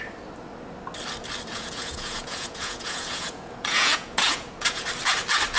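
A metal spoon scraping and rubbing beaten egg through a stainless-steel mesh sieve: faint strokes at first, then louder, quicker scraping strokes, about three a second, from a little past the middle.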